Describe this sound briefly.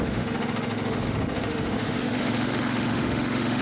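Kamov Ka-26 coaxial-rotor helicopter hovering, its twin nine-cylinder radial piston engines running steadily under the rush of the rotors. The engine note shifts slightly a couple of times.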